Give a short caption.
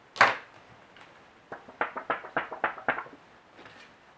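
Plastic zip pouches and pages of a ring binder being handled.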